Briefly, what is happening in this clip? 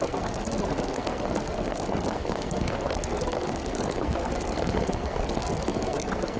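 Steady, dense crackling and bubbling of liquid without pauses.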